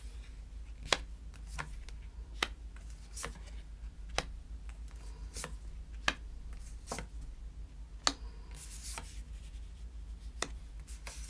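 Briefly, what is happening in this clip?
Tarot cards being dealt onto a table one at a time: a string of sharp clicks and taps as each card is set down.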